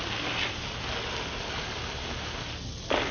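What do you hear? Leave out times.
Garden hose spray nozzle watering potted hydrangeas.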